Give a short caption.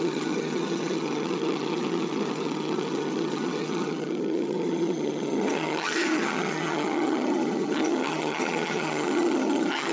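GT Power engine sound simulator playing through its small speaker on an RC truck.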